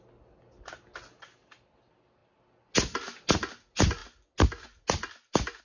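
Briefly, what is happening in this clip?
3D-printed semi-automatic HPA (high-pressure air) foam-dart blaster firing.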